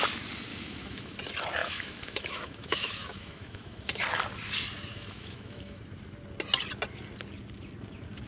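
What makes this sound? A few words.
sizzling pan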